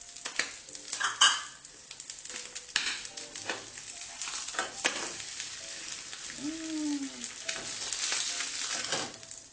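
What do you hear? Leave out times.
Egg frying in oil in a non-stick pan, a steady sizzle.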